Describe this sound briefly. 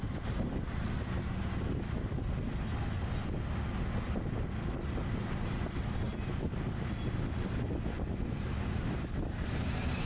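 Auto-rickshaw engine running steadily as it drives through city traffic, heard from inside the open cab, with road rush and wind on the microphone.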